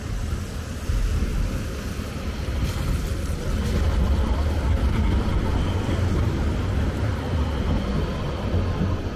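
A road vehicle passing close by: a low rumble with tyre noise that builds to its loudest about halfway through and then eases off.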